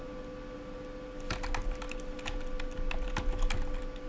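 Typing on a computer keyboard: a quick run of key clicks starting about one and a half seconds in, over a faint steady hum.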